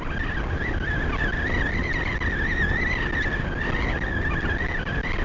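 Honda CB125 motorcycle being ridden at road speed: steady wind rumble on the microphone with a thin, high whine that wavers slightly in pitch.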